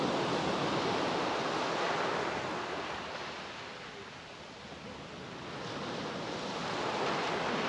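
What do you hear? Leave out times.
Small waves breaking and washing up a pebbly beach.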